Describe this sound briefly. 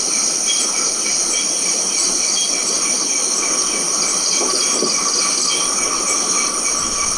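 Night chorus of crickets and other insects: a steady, high, shrill trilling with fast pulsing, overlaid by short chirps repeating at an even pace.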